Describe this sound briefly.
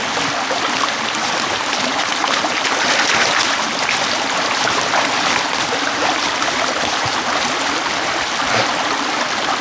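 Water.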